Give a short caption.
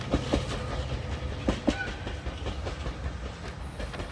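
The JR Kyushu Seven Stars cruise train pulls away and recedes, its wheels clicking over the rail joints.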